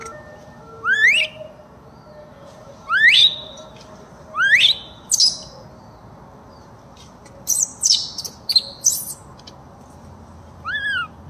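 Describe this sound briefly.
Macaque cries.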